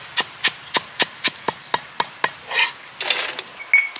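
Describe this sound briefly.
Ginger and garlic being pounded with a hand-held stone on a flat stone grinding slab.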